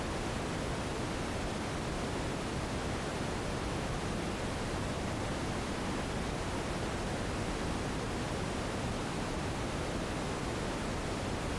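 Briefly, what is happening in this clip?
Steady, even hiss like pink noise, with no change over the whole stretch and no engine, tyre or traffic sounds standing out from it.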